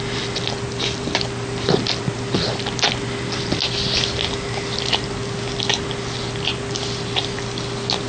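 German Shorthaired Pointer grooming himself with his tongue: irregular wet licking smacks and slurps, the two loudest a little over two and a half and three and a half seconds in.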